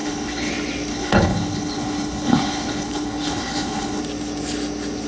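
Handling noise from a handheld camcorder as it pans: a faint steady hum and hiss, with a sharp knock a little over a second in and a softer one about a second later.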